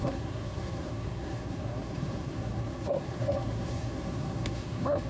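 Spatula strokes scraping against a non-stick wok as noodles are stirred and tossed: short sounds, mostly in pairs, a few times, over a steady low hum.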